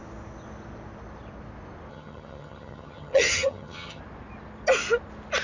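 A woman crying in short, gasping sobs: one about halfway through and two more close together near the end.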